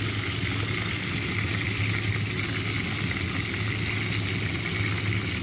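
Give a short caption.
Chicken pieces sizzling as they brown in oil in a stainless steel pot, with scattered clicks of a metal slotted turner against the pot.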